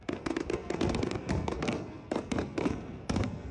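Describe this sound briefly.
Aerial fireworks going off in rapid succession.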